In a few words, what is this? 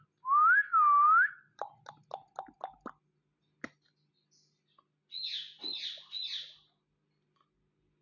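parrot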